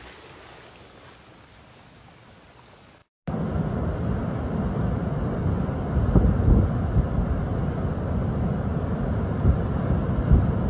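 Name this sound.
flood water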